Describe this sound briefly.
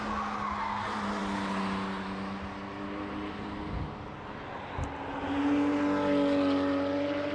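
Several cars passing one after another on a twisting stretch of race track, each engine note swelling, rising and falling in pitch as it goes by, with the next car already audible as the last fades.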